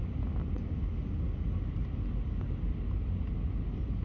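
Steady low rumble inside the cabin of an Airbus A321 on its landing approach: engine and airflow noise heard from a window seat.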